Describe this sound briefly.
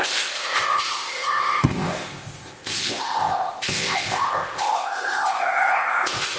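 Kendo sparring by several pairs at once: bamboo shinai clacking together and striking armour, stamping footwork thudding on a wooden floor, and loud kiai shouts, all overlapping in quick irregular succession.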